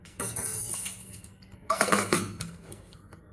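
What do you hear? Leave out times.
A metal spoon clinking and scraping against the inside of a pressure cooker as it stirs a wet mix of mince, lentils and water, in irregular knocks.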